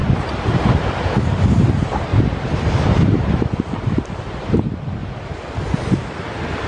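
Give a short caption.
Wind buffeting the microphone in uneven low gusts, over a steady rushing hiss.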